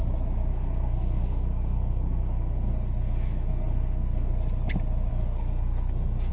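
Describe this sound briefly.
Fiat Toro's 2.0 turbodiesel four-cylinder idling steadily, heard from inside the cabin.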